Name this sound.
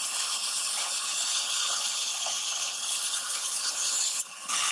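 band saw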